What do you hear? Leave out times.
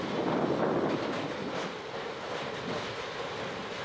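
Container freight train hauled by a diesel-electric locomotive crossing a steel girder bridge: steady rumble of the engine and wheels.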